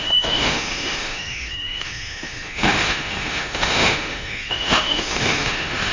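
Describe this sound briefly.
Dry leaf litter and brush being raked and swept aside in several rustling strokes, over a steady high insect whine and repeated short high chirps from the forest.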